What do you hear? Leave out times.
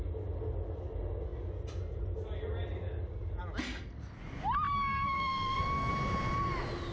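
Steady low rumble of the ride's machinery.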